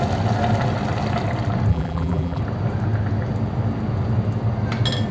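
Coconut milk poured from an opened can into a pot of diced vegetables: a steady, soft pour. A couple of light clicks come near the end.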